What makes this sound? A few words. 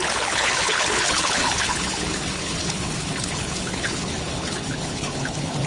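sluice water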